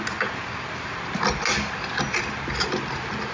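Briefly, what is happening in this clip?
Scattered light clicks and knocks of small metal parts and hand tools being handled on a perforated steel table.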